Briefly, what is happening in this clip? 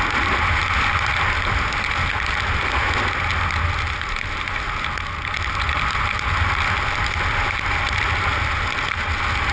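Skis sliding over fresh snow in a steady hiss, with wind rumbling on the helmet camera's microphone throughout the run down.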